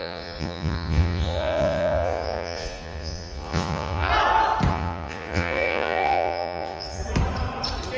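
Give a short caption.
Indoor volleyball play in a gymnasium: repeated ball strikes and bounces on the hardwood court, short high squeaks of sneakers, and players shouting and calling out, all echoing in the large hall.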